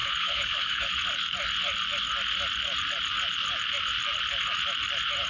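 A dense chorus of frogs calling after rain: short low croaks repeating about five times a second over a steady high-pitched din.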